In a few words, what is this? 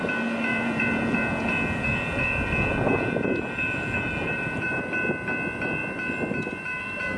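train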